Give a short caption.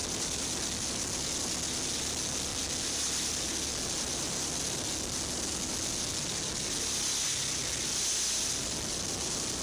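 Go-kart engine running hard on board the kart, very loud, with its note holding fairly steady for long stretches.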